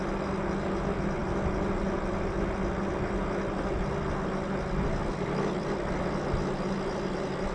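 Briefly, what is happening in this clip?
Wind rushing over the microphone and tyres rolling on pavement while riding an electric bike.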